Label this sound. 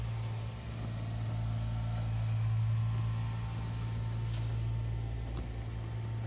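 vehicle engine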